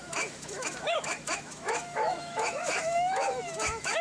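Dog yelping and whining in a rapid string of short calls that rise and fall, with one longer drawn-out whine near the end.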